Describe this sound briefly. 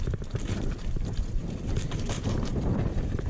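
Mountain bike clattering and rattling over a rough, stony dirt trail at speed, with constant small knocks from the frame, chain and suspension and tyres crunching on stones and leaves. A steady low rumble of wind on the microphone runs underneath.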